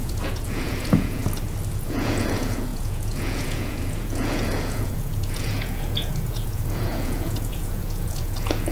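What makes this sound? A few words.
dripping water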